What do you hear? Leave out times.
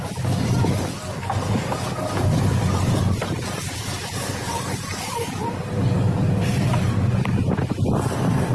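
Steady rushing hiss of car-wash machinery running.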